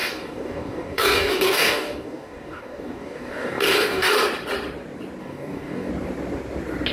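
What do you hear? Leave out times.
Stainless steel plate and pots clanking as they are handled by a small child.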